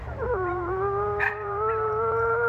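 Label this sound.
dog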